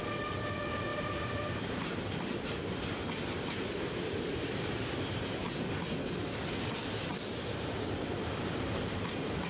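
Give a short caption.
Container freight train of loaded flat wagons rolling past: steady rumble with the clickety-clack of wheels over rail joints.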